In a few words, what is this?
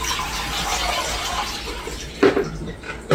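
pouring liquid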